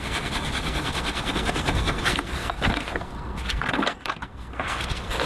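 Pinkies and sawdust being shaken in a mesh bait sieve over a tub to sift the sawdust out: a steady rattling rustle for about four seconds, then a few separate knocks and scrapes as the sieve is lifted and tipped into a bucket.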